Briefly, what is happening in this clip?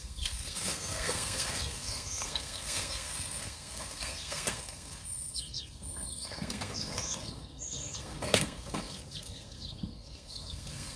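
Black plastic bin bag rustling as rubbish is pushed into it and the bag is shaken, with a few small knocks now and then.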